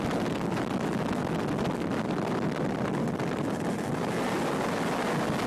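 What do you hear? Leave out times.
Honda Dio ZX 50 cc two-stroke scooter engine of a road-legal go-kart running steadily at speed, with wind buffeting the microphone.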